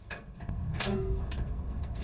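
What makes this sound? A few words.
wood stove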